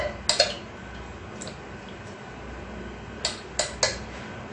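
Cooking oil heating in a nonstick frying pan, with a few sharp crackles over a faint hiss: three near the start and three more near the end.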